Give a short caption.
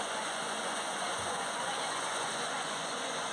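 Steady rush of water from a small waterfall spilling over boulders into a river pool, with faint distant voices now and then.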